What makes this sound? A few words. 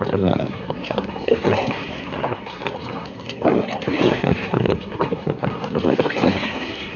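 kayak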